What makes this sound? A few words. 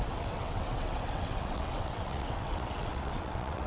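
road traffic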